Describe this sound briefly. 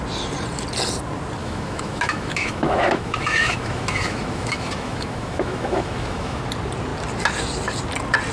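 Eating utensils clicking and scraping against dishes at irregular intervals.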